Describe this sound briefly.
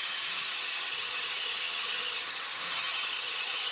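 Drill press spot-drilling and drilling holes in a metal disc: a steady high hiss of the spindle and cut, with short high squeals from the bit several times.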